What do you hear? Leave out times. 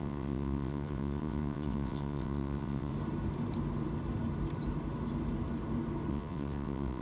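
Cabin noise of a Boeing 737-900ER taxiing, heard from inside the cabin: its CFM56-7B engines run at low taxi thrust with a steady hum and several held tones.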